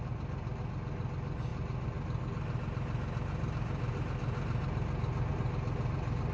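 Diesel engine of a farm vehicle idling steadily during refuelling, heard from inside its open cab.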